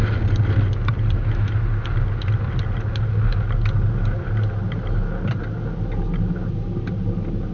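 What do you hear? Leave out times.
Steady low outdoor rumble with faint, scattered ticks of tennis balls being struck and bouncing on the surrounding courts.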